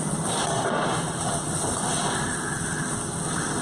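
Salmon fillet sizzling steadily in a hot frying pan, with a couple of faint clinks of kitchenware within the first second.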